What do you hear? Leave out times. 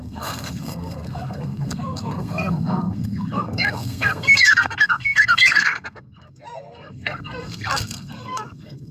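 Grey francolin (teetar) calling.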